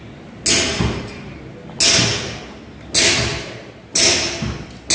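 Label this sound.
knocking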